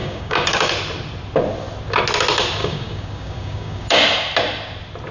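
Torque wrench ratcheting on a motorcycle's rear axle nut: short bursts of rapid ratchet clicks as the handle is swung back, a few single clicks, and a louder sharp metallic clack about four seconds in that rings on briefly.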